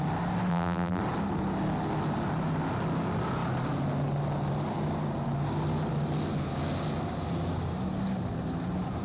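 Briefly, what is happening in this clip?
Several dirt-track stock car engines running together, a steady rumble whose pitch wavers up and down.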